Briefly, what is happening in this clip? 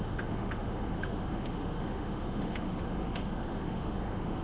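Steady low hum of a car idling, heard from inside the cabin, with a few faint ticks as baseball cards are handled.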